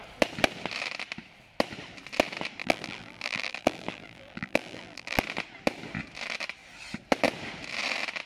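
Aerial fireworks going off: a string of sharp bangs, roughly one or two a second, with crackling hiss between them.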